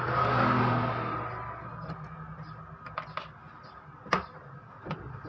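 A motor vehicle going past, swelling to its loudest about half a second in and fading over the next two seconds. Then a handful of short sharp clicks come from the Epson L3110 printer's plastic carriage parts as the print head is worked loose.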